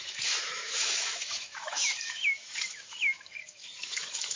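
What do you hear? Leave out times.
Hands rummaging through water hyacinth and shallow muddy water: irregular rustling of leaves and small splashes and sloshes.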